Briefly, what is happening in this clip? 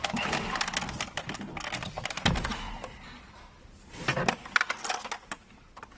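Hard plastic dashboard trim of a Renault Twingo being handled and prised apart.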